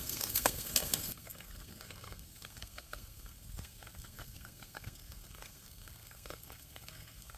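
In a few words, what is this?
rain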